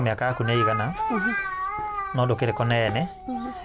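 A man talking in Kikuyu. Over the middle of it a high, drawn-out, wavering cry rises and falls.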